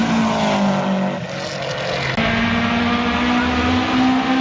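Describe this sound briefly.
Racing car engines at high revs as cars accelerate hard past the microphone, in short clips cut together.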